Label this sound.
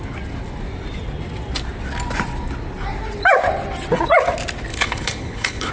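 dog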